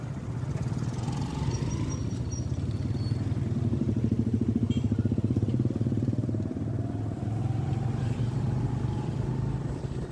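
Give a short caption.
Motorcycle engine running steadily, heard from the rider's own bike while riding along a road.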